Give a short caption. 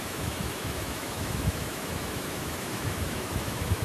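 The Marsyangdi River rushing over a boulder-strewn bed as a steady, unbroken wash of water noise.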